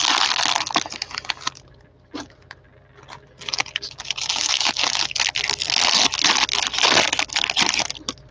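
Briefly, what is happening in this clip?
Cellophane-wrapped trading card packs being torn open and crinkled by hand, in three spells of dense crackling with short pauses between.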